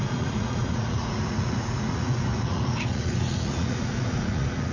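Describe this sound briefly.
Steady background hiss with a low hum underneath.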